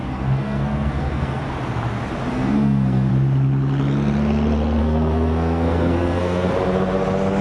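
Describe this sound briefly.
Heavy vehicle engines running steadily.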